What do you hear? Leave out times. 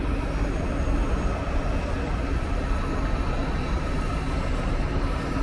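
Train running on the tracks.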